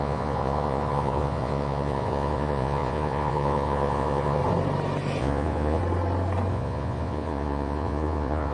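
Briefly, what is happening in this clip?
Diesel engines of a JCB 3DX backhoe loader and a John Deere tractor running steadily with a low, even drone.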